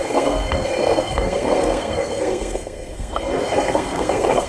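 A hand-turned stone quern: the heavy upper millstone rotating on the lower stone and grinding rice into flour, making a steady rough grinding rumble.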